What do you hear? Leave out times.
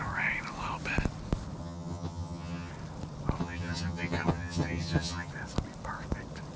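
Rustling of camouflage clothing and sharp clicks of the harness gear and tether being handled close to the microphone.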